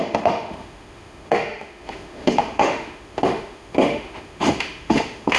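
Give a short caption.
Metal snap fasteners on a Molle panel being pressed shut one after another onto studs in a plastic cooler lid: a string of about a dozen sharp clicks at irregular spacing.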